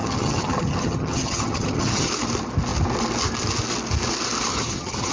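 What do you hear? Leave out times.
Clear plastic packaging bag crinkling and rustling loudly as it is handled and pulled open, with a few dull knocks mixed in.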